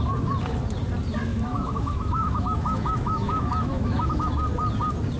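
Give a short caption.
Several zebra doves (perkutut) cooing together, their quick runs of repeated coo notes overlapping at about the same pitch with hardly a break, over a steady low background noise.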